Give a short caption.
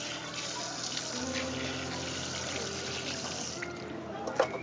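Water running from a tap over a wooden cutting board as it is rinsed.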